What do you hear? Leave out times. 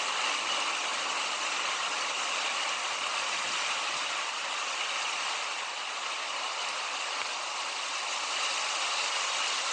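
Steady, even rushing outdoor noise with no distinct events, cutting in and out abruptly.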